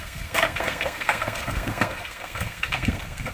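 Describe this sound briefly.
Load of rocks sliding and tumbling out of a dump truck's raised tipper bed: a continuous rattling rumble full of sharp clattering knocks, with the truck's engine running underneath.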